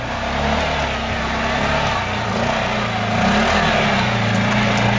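Arctic Cat Prowler 700 XTX side-by-side's single-cylinder engine working under load as the machine crawls over rocks, its revs wavering up and down, with a louder surge a little past halfway.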